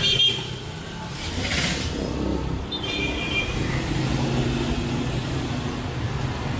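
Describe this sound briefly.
Busy city street traffic: a steady hum of passing motorbike and car engines.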